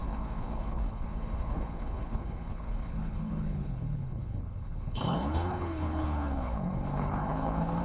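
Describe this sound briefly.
Motorcycle engines across several riding clips.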